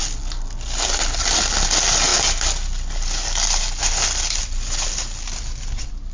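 Plastic bubble wrap crinkling and rustling as hands pull it off a small boxed ink bottle, in irregular crackly bursts that stop near the end.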